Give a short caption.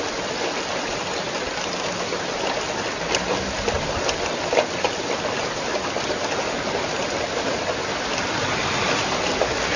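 Steady rain falling, with many separate drops ticking through it.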